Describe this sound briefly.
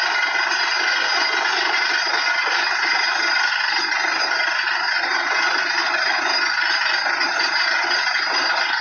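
Truck-mounted borewell drilling rig running while it drills: a loud, steady, continuous mechanical noise of the rig's engine and drilling machinery.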